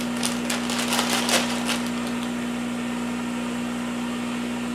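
Plastic zip-top bag crinkling and rustling as it is handled for the first two seconds, over a steady low hum.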